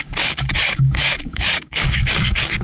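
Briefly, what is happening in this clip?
Axe splitting and shaving birch kindling on a chopping block: scattered knocks and woody scrapes.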